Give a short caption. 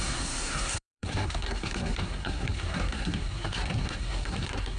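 Rain falling steadily, with many separate sharp drop hits over a low rumble.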